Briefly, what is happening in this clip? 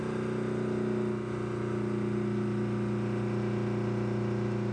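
Vehicle engine running under way, holding steady pitches that step down and up several times as the engine speed changes.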